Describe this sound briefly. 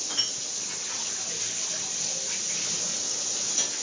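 Steady hiss with scattered light clinks and clicks, the sort made by dishes and cutlery being handled.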